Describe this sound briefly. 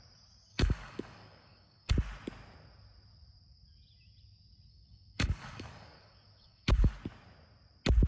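Ruger 10/22 rifle firing .22 LR: fifteen single shots in five strings of three.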